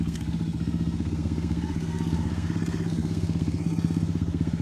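Honda XR200's single-cylinder four-stroke engine idling steadily with an even firing pulse.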